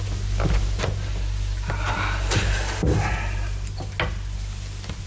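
Cigarette being stubbed out in a glass ashtray: a few light knocks and clicks, with a dull thump about three seconds in and a sharp glassy click about a second later, over a low steady hum.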